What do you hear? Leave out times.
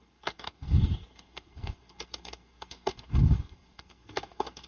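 Hands opening a cardboard shipping box: scattered clicks and rustles.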